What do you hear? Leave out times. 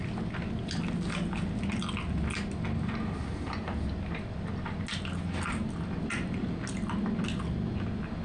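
A person chewing a big mouthful of shawarma close to the microphone: irregular wet smacks and crunching clicks from the mouth, one after another with no pause.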